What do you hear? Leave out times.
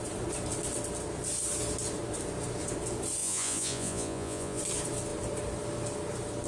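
A dog's claws scrabbling and skidding on concrete in short irregular bursts as it darts after a laser pointer dot, over a steady low hum.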